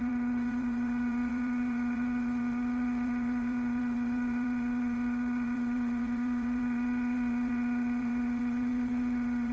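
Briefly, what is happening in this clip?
Bixler v1.1 model plane's electric pusher motor and propeller running at a steady, unchanging pitch, with wind rush underneath, as heard from a camera mounted on the plane.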